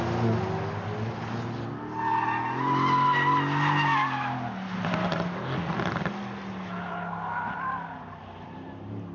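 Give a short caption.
Dallara Stradale's turbocharged four-cylinder engine at full throttle on a race track, its pitch climbing through the gears in several runs with a drop at each shift.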